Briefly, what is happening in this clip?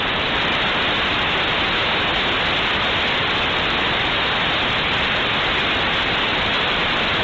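Loud, steady static hiss on a recorded telephone call, with no voice on the line.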